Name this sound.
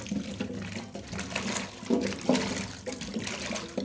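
sink water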